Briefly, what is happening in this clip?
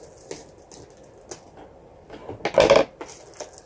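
Packaging handled on a table: scattered light clicks and rustles.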